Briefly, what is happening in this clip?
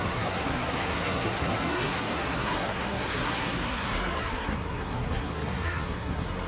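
Rushing, churning water of an Intamin river rapids ride around the raft, with wind buffeting the microphone.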